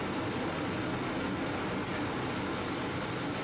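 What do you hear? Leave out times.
Steady rushing noise of a commercial kitchen: extractor hood and lit gas burners running, with a couple of faint clicks.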